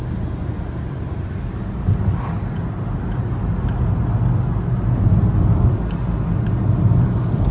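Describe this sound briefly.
Road and engine noise inside a moving car's cabin.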